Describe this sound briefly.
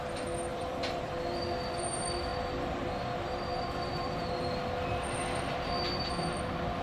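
Freight train of open wagons rolling slowly past, with a steady rumble of wheels on rail.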